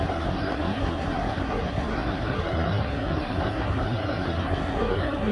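Waterfall pouring steadily into its pool close by: a loud, even rush of water with a deep low rumble.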